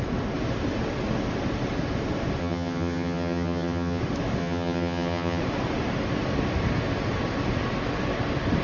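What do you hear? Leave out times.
Wind buffeting the microphone on the open deck of a moving cruise ferry, over a steady low rumble of the ship and water.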